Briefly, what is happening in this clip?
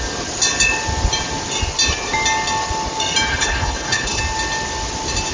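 Chimes ringing.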